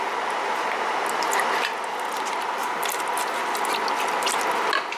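Pot of pork humba braising, with a steady hiss and many small scattered pops and ticks. A wooden spoon stirs through the pot and knocks sharply against it once, about five seconds in.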